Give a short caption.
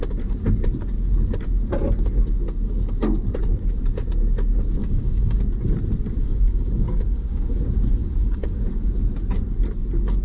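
Kei truck driving slowly over a rough, rutted forest track, heard from inside the cab: a steady low engine and road rumble with frequent knocks and rattles as the truck jolts over the uneven ground and debris.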